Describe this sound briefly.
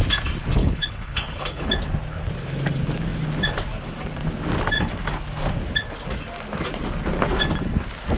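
Off-road 4x4 truck engine running while driving, with frequent short knocks and rattles.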